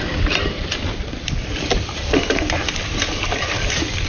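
Polygon Bend R2 gravel bike riding through tall grass and brush: scattered clicks and rattles from the bike and vegetation brushing against it, over a steady low rumble.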